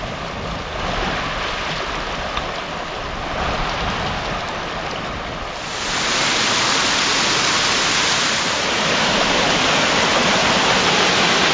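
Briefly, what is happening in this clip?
Water rushing: a stream running over rocks.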